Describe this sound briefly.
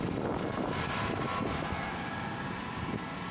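Case IH Magnum 260 tractor's six-cylinder diesel engine running steadily under load while pulling a seed drill through the soil, with a steady whine over the engine note.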